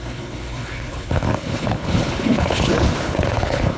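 A lop-eared rabbit chewing leafy greens close to the microphone: a quick run of small crunching clicks that starts about a second in and gets faster and denser toward the end.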